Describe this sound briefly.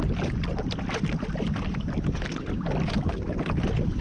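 Wind buffeting the microphone, with small waves lapping and slapping irregularly against the hull of a small aluminum boat.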